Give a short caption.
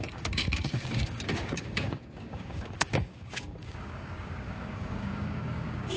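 A rapid run of crashes and clattering knocks.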